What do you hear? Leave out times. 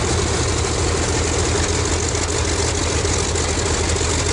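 Vought F4U Corsair's Pratt & Whitney R-2800 radial engine running at low power while the plane taxis, a steady low rumble with propeller noise.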